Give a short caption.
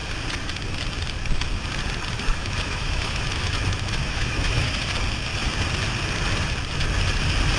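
Wind buffeting the microphone and water rushing under a windsurf board sailing fast over choppy water, with a few sharp thumps, the loudest late on.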